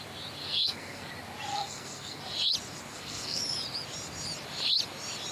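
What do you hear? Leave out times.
Birds chirping.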